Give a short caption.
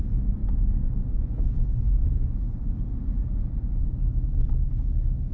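A car driving, heard as a steady low rumble of engine and tyre road noise, with a few faint clicks.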